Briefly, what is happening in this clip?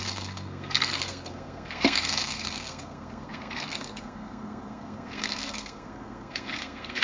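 Timemore S3 manual coffee grinder being hand-cranked, its burrs crunching whole coffee beans into a medium-fine grind in irregular crackling bursts.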